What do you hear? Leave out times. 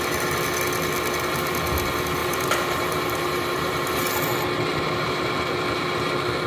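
Vertical milling machine's spindle running steadily, driving a twist drill that bores a cross hole through a round shaft. It makes an even whine with a couple of faint clicks.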